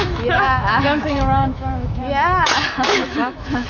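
Long-handled shovels digging into turf and soil, with two sharp strikes of a blade on the ground about two and a half seconds in, a third of a second apart.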